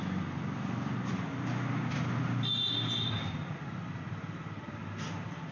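A motor vehicle's engine running, growing louder toward the middle and then easing off.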